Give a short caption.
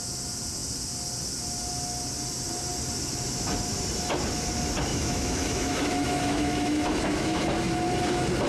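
Electric mountain-railway train standing at a platform with a steady hum, two short bursts of air hiss.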